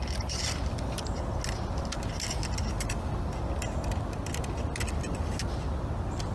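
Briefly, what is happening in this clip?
Scattered metallic clicks and clinks of several muzzle-loading muskets being loaded: steel ramrods drawn, rammed down and returned in the barrels, and the muskets handled. The clinks come over a steady low rumble.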